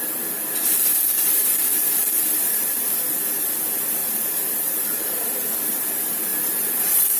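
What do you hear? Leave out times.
Zucchini fritters frying in hot oil.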